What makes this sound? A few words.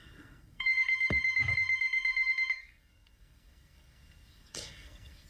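telephone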